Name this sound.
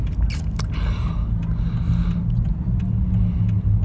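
engine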